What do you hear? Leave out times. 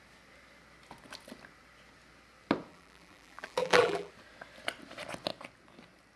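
Pieces of cooked beef being added to a thick potato purée in an aluminium pot and stirred in with a wooden spoon.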